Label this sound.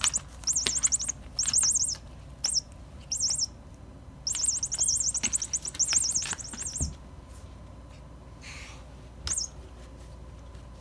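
cat toy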